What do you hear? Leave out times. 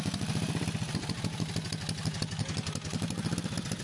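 Custom motorcycle engine with a helicopter cylinder of 5.0-inch bore, running steadily just after being kickstarted, with rapid, even firing pulses.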